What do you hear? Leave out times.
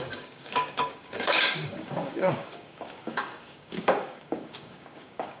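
Socket wrench and extension working bolts in a car's engine bay while the engine's torque mount bolts are undone.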